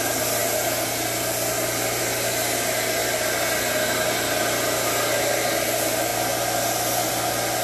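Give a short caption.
Carpet shampoo extractor running steadily, its vacuum motor and pump making a loud hissing drone with a low hum as the wand is drawn over the carpet.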